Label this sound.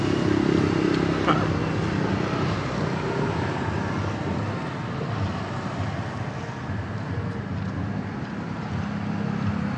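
traffic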